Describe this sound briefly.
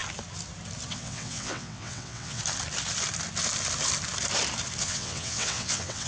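Dry fallen leaves crackling and rustling as a macaque rummages through and walks on the leaf litter.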